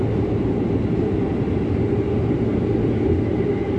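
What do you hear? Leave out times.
New York City subway car on the L line running steadily, heard from inside the car: a continuous loud rumble of wheels on rails and running gear, with a faint whine above it.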